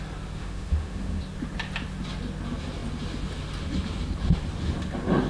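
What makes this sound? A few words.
hum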